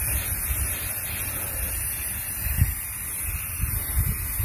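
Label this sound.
spray paint can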